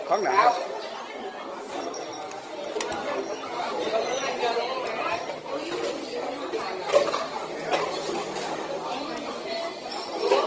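Several people talking at once around a restaurant table, with a few clinks of dishes and cutlery.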